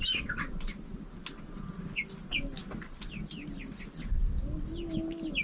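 Birds calling, with many short high chirps scattered throughout, and a single thump about four seconds in.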